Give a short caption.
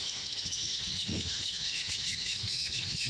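A dense, steady chorus of high-pitched chirping calls, with irregular gusts of wind rumbling on the microphone.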